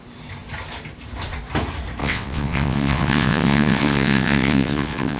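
A child's kick scooter with small plastic wheels rolling on a hardwood floor: a rattling rumble that grows louder from about two seconds in as it comes closer, loudest around four seconds.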